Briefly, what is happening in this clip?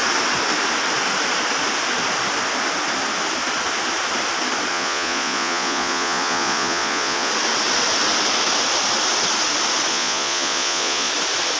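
Small forest waterfall pouring over a rock ledge into a stream: steady rushing, splashing water.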